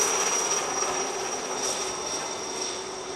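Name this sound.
helicopter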